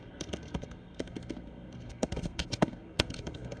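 Typing on a computer keyboard: a run of quick, irregular key clicks.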